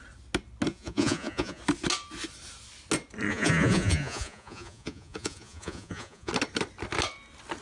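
Scattered plastic clicks and knocks as the parts of a Hart cordless stick vacuum, its extension wand and attachments, are handled and set down on carpet. About halfway through there is a short low sound that falls in pitch.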